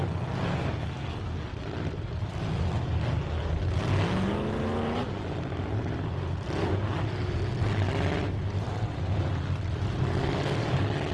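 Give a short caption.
Several demolition derby cars' engines running together and revving up and down as they drive around the dirt arena, with occasional bangs and crunches of cars ramming each other.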